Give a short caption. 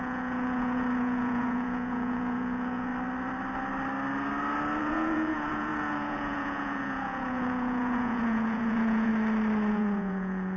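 Motorcycle engine running steadily under way through a series of bends, heard from the bike itself. Its pitch rises and falls gently with the throttle.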